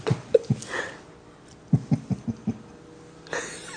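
Breathy laughter in short rapid pulses, two bursts about a second apart, followed by a rush of breath near the end.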